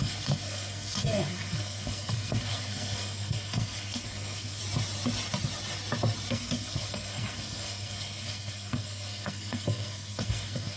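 A wooden spatula stirs bacon, garlic, onion and carrots frying in a pot, knocking and scraping against the pot in irregular strokes over a faint sizzle. A steady low hum runs underneath.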